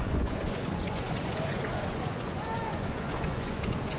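Steady wind rumble on the microphone, with a few faint distant shouts from people in the street.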